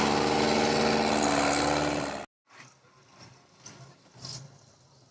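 Trial truck's diesel engine running hard at steady high revs under heavy load in deep mud, cut off abruptly about two and a half seconds in. After that a much fainter engine runs low, with a few short sharp knocks.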